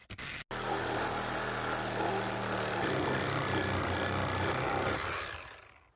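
A power tool working wood, with a couple of short knocks just before it starts. It runs steadily under load for about four and a half seconds, then winds down near the end.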